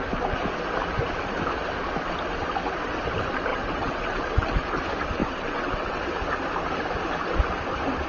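Shallow stream water running steadily over rocks, with a couple of soft low thumps about four and a half and seven and a half seconds in.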